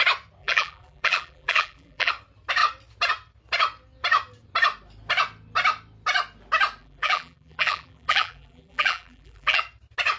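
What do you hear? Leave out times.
Recorded green junglefowl calls used as a hunting lure to draw in males.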